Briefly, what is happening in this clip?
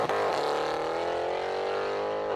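Single-turbo BMW 335i's N54 straight-six accelerating hard through the gears of its dual-clutch gearbox, out of a 3.5-inch single exhaust: the engine note climbs steeply and drops back at each quick upshift, again and again.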